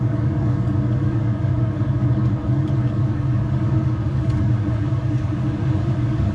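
ATR 72-600 flight simulator's engine sound during the takeoff roll, with both turboprops at takeoff power: a loud, steady propeller drone over a low rumble.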